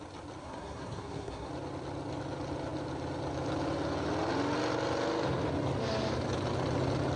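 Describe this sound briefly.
Pulling-tractor engine at high revs during a pull.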